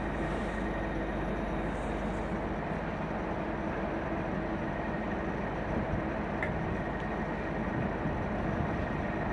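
Class 37 diesel locomotive's English Electric V12 engine running steadily with the test train at the platform: a constant low rumble with a thin high whine. Near the end a louder low rumble comes in.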